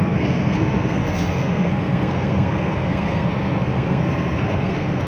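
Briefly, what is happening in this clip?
Steady rumble of a moving car, heard from inside the cabin: engine and tyre noise while driving along a road.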